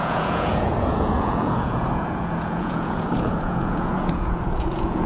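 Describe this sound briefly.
Road traffic noise: a car's low hum and tyre rush, growing slowly louder.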